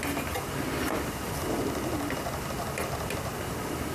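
A few faint, sharp clicks of pliers working a resistor's wire lead, the loudest about a second in.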